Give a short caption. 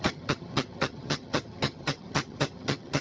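Hand hammer forging a red-hot steel knife blank on an anvil.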